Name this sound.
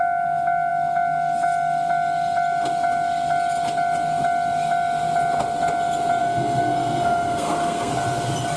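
crossing bell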